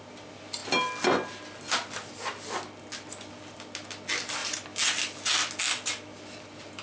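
Plastic cling film being pulled from its roll and stretched over a bowl, crinkling and rustling in several short, irregular bursts.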